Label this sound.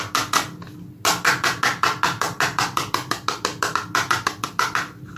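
toy guitar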